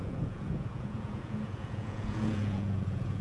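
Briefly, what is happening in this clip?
Motor scooter running on the move through city traffic, its engine hum and the rush of wind and road noise rising and falling as it speeds up and slows.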